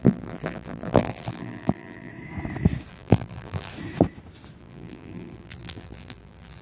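Sharp metallic clinks and knocks of hand tools and hardware being handled while setting up to remove an ISX Cummins engine's valve cam gear: four louder ones in the first half, then lighter taps.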